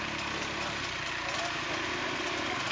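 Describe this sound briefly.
Enduro dirt bike engines running steadily at idle.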